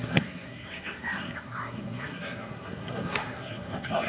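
Scattered shouting voices of players and sideline spectators at an outdoor game, with a single sharp knock about half a second in.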